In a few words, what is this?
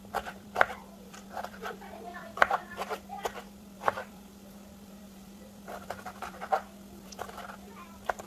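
frying garlic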